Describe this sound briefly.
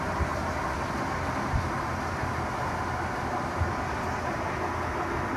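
Stationary grain threshing machine (patoz) running steadily at work, a constant loud mechanical noise with a few short low thumps.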